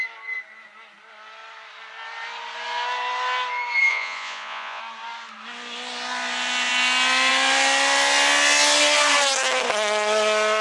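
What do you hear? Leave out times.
Rally cars at full throttle on a tarmac stage, one after another, their engines climbing in pitch through each gear with sharp drops at the gear changes.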